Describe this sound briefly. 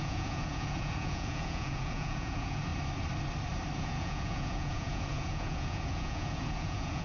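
Steady rush of airflow over the canopy, heard inside the cockpit of a DG-800 sailplane in flight. It is heaviest in the low end, with faint steady tones above it.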